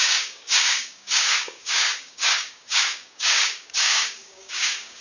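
Hard-bristle wave brush stroking over short hair lathered with shampoo, a rhythmic rasp at about two strokes a second.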